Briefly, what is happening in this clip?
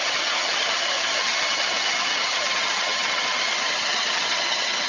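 Electric diamond core drill on a rig stand running steadily with a high motor whine as its diamond core bit cuts into concrete. The pitch sags a little now and then.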